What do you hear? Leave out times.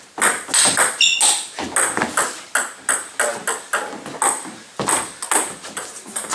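Celluloid-style table tennis ball being hit back and forth in a long rally.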